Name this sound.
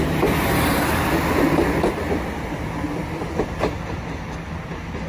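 train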